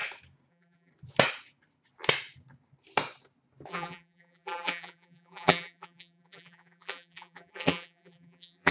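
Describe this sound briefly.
Trading cards and their paper and plastic packaging being handled.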